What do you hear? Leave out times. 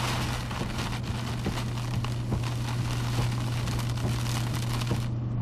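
Heavy rain pelting the windshield and roof of a vehicle driving on a wet highway, a dense crackling hiss over the steady low drone of engine and tyres.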